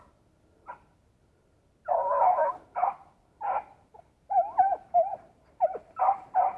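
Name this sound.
dog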